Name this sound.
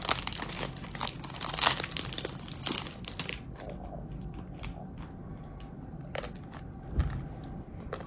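wrapper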